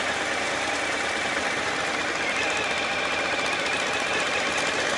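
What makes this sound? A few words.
motorcycle engine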